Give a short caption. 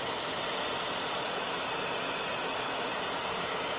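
Ryobi cordless leaf blower running steadily with a motor whine, blowing air into the intake of a model L-39 jet to cool its turbine after shutdown.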